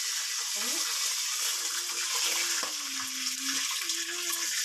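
Peeled boiled eggs frying in hot cooking oil in a pot, a steady, loud sizzle.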